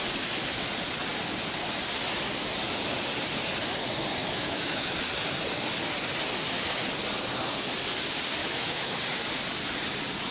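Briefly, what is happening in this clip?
River water rushing and churning through an open weir sluice gate.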